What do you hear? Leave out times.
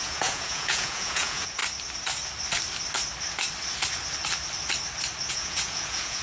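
A machete chopping into dry forest soil.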